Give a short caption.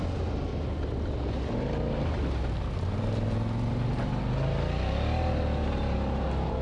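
Off-road vehicle engine running under way, its pitch rising and falling as the throttle is opened and eased off again and again.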